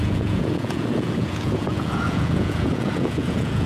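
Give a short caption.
Honda S2000's 2.0-litre four-cylinder idling steadily through a Berk high-flow cat and Invidia N1 cat-back exhaust, a loud, even low drone with no revving.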